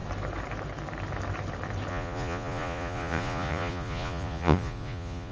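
Tomato sauce bubbling faintly at a simmer in a stainless steel pot, with scattered small pops and a spoon stirring through it. One sharp knock comes near the end.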